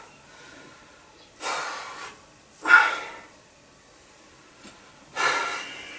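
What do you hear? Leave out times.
A man breathing heavily and restlessly in his sleep.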